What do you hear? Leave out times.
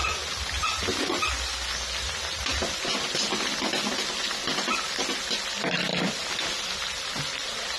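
Rempeyek (peanut batter cracker) frying in hot oil in a wok.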